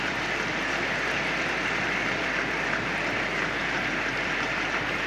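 Large indoor audience applauding steadily, a dense even clatter of many hands.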